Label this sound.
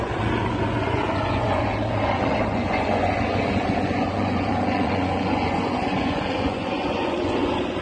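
motorboat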